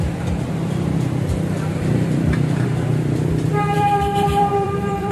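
A steady horn tone sounds for about two seconds near the end, over a steady low rumble and light clicks.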